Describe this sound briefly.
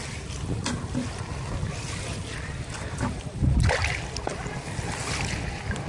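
A wet monofilament fishing net being hauled by hand out of the river into a wooden boat: water dripping and splashing off the net, with a few sharp knocks, over low wind rumble on the microphone.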